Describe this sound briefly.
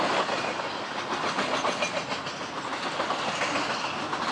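Intermodal freight train cars rolling past close by: a steady, continuous noise of steel wheels running on the rails.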